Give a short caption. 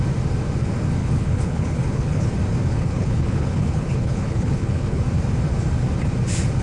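Vehicle engine running, heard from inside the cabin as a steady low rumble.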